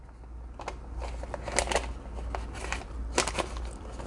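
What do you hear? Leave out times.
Paper and plastic packaging being handled close by, rustling faintly, with a scattered handful of light clicks and taps.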